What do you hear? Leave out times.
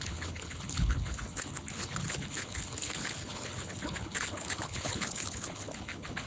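Guinea pigs chewing crisp cucumber and leafy greens close up: a steady, fast run of small crunching clicks.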